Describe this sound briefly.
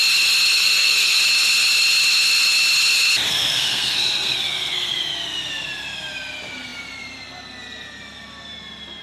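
F-15 Eagle's Pratt & Whitney F100 turbofan engines running with a loud, steady, high-pitched whine.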